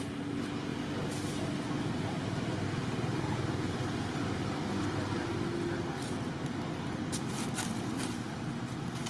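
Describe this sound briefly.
Steady outdoor background rumble and hiss with a faint low hum, broken by a few brief faint clicks.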